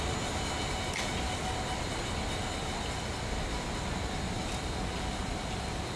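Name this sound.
street noise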